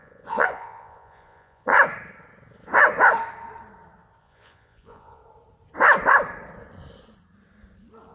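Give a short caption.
A dog barking: loud single barks and short runs of two or three.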